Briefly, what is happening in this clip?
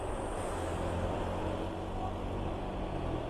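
Motor scooter riding under throttle, its engine hum mixed with steady wind rush over the onboard microphone.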